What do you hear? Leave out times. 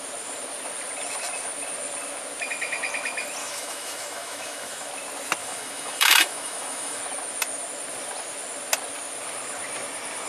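Steady high-pitched insect chorus of crickets.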